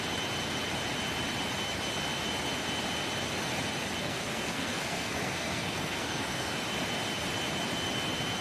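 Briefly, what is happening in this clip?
Steady roar of a swollen, muddy river in flood rushing past.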